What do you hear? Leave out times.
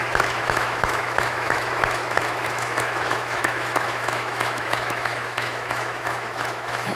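Audience applauding in an auditorium.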